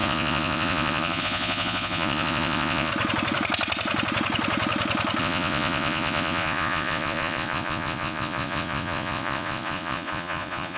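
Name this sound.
diesel generator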